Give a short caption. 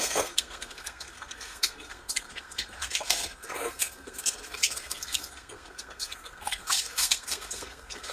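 Close-up chewing and lip-smacking while eating a steamed bun.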